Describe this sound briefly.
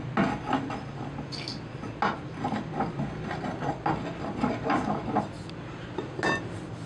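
Metal bar knocking and scraping as foundry moulding sand is rammed and packed on a steel bench: an irregular run of taps and scrapes, with a few sharper single knocks standing out.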